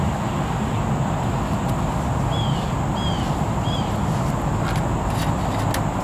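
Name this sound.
outdoor ambience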